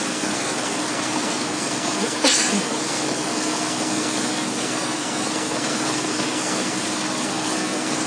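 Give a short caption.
A small motorboat's engine running steadily, a constant drone, with water and wind rushing past the hull.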